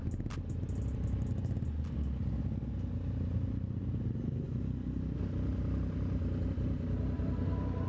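Yamaha MT-09's inline-three engine with an Arrow exhaust idling steadily, with a sharp click about half a second in.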